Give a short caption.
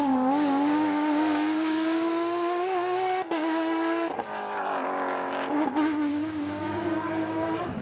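Porsche 997 GT3 rally car's 3.6-litre flat-six running hard at high revs, its pitch dipping and climbing again as it changes gear.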